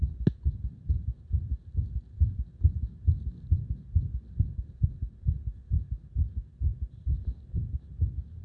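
A human heartbeat recorded close up: a continuous run of low, muffled thuds, with one sharp click about half a second in.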